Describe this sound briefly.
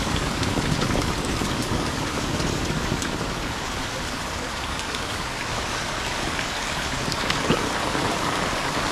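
Heavy rain pouring down on tiled roofs and a muddy lane, a dense steady hiss with close drops.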